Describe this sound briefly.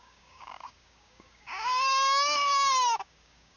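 Four-week-old baby crying: two long wails.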